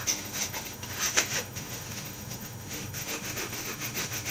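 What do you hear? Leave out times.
Quick back-and-forth hand abrading of a carved wooden woodcock head held in a vise.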